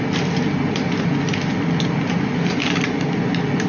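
Metal spoon scraping into a soft, crumbly baked cookie on baking paper, giving a few light clicks and crackles. Under it runs the steady hum of an air fryer's fan.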